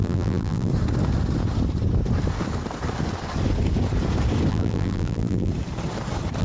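Wind rushing over a phone's microphone as a skier moves downhill: a steady, loud low rumble of buffeting with no break.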